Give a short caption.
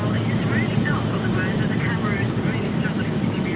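Steady drone of an aircraft cabin in flight, with faint voices in the background.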